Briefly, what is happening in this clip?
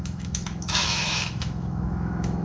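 Cordless drill-driver running in several short bursts, driving small screws that fasten the cable to a remote boat drain plug.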